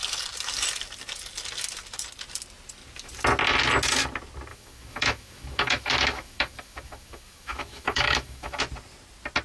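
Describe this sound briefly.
Small metal drill-bit depth stop collars clinking and clicking as they are handled and set down one by one on a workbench, with short bursts of plastic bag rustling.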